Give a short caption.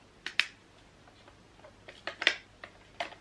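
Scissors snipping and clicking at a hard plastic toucan toy.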